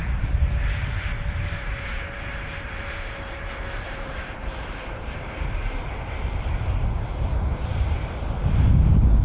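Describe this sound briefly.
Twin 50 mm electric ducted fans of a radio-controlled model Boeing 747 whining faintly as it flies high overhead.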